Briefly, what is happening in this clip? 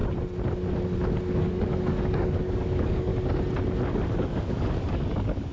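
Small-boat outboard motor pushing an aluminium jon boat along.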